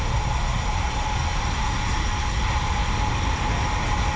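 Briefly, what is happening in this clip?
Steady wind buffeting on the microphone of a bike-mounted or helmet camera, with tyre and road noise from a road bike riding along.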